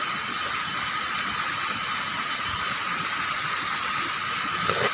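Steady hiss and bubbling of a pot of prawn soup boiling hard over a wood campfire, with a faint steady high tone behind it.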